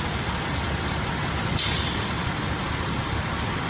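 A fire truck idling with a steady low rumble, and a short hiss of air from its air brakes about two seconds in.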